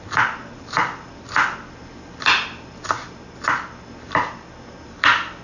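Kitchen knife chopping garlic cloves on a wooden cutting board: about nine separate knocks of the blade hitting the board, at an uneven pace of roughly one every half second to second.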